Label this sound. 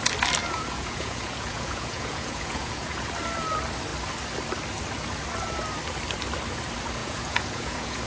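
cat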